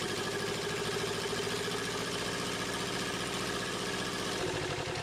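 Yanmar 2GM two-cylinder marine diesel engine running steadily on a test stand, with a rapid, even pulsing from its firing strokes.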